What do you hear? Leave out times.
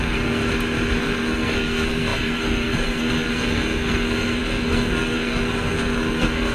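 Small outboard motor running at a steady speed, pushing an aluminium jon boat across open water, with water rushing along the hull.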